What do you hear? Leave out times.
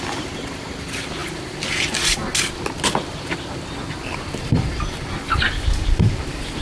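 Clinks and scrapes of masonry work, a metal trowel on bricks and cement mortar.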